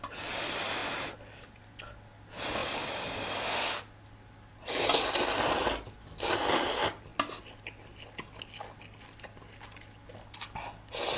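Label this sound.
eating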